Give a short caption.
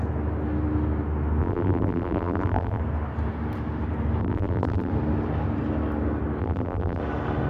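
A steady motor drone with a constant pitch, with a few faint clicks over it.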